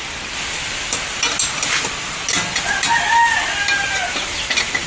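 Scattered sharp metal clicks from a hand lug wrench working the lug nuts of a steel car wheel as they are loosened. About three seconds in, a rooster crows faintly.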